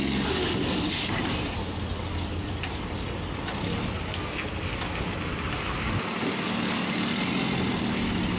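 Diesel engine of a tipper dump truck running as its raised bed comes down, with a short sharp hiss of released air a little under one and a half seconds in. The engine picks up again near the end as the truck moves off.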